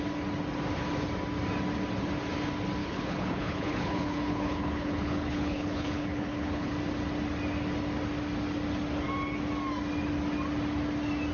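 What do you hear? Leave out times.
Haas wafer baking line running.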